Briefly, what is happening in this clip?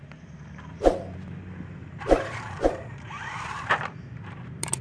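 A 4x4 RC rock crawler's electric drive humming low and steady as it drives, with several sharp knocks as it bumps into plastic toy dump trucks.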